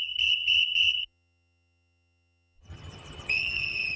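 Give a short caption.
A dogger's crane-signalling whistle.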